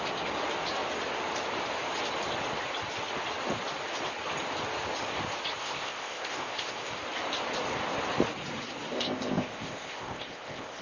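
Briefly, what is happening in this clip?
Steady rain falling, with scattered drips.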